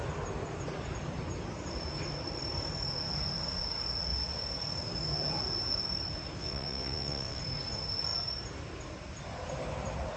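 An insect trilling in one steady high note, starting about two seconds in and stopping shortly before the end, over a low outdoor rumble.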